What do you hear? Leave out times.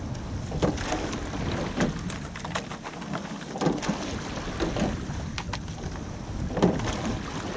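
Sculling boat under way.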